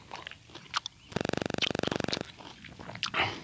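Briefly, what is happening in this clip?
Close-up, wet chewing and biting of a peeled lemon, with many small crunches and mouth clicks.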